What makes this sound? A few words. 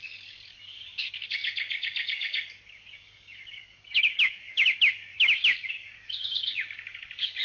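bird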